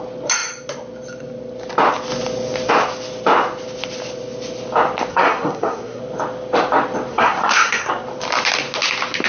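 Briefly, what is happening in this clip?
A dog playing.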